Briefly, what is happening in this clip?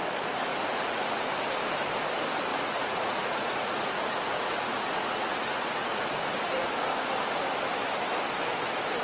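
Creek water rushing over rocky cascades and small falls: a steady, unbroken rush of white water.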